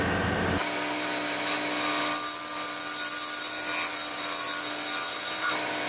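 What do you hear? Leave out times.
Wood lathe running while a turning tool cuts across the face of a spinning wooden bowl blank.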